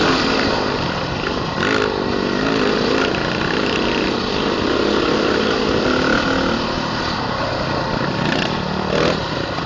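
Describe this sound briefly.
Beta RR 450 enduro motorcycle's single-cylinder four-stroke engine, close up, revving up and down continuously, its pitch rising and falling with the throttle.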